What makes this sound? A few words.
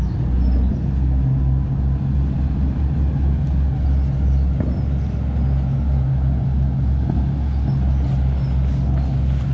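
boat engine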